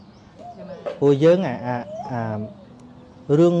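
A man speaking in short phrases, with faint bird calls in the background.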